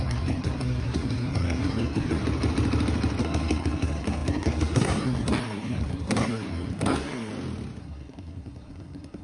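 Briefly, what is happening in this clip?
A 2003 Honda CRF450R's four-stroke single-cylinder engine running on the stand after a carburetor clean and tune.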